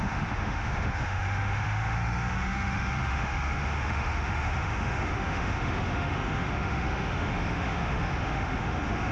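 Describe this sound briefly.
Vehicle engine running while driving.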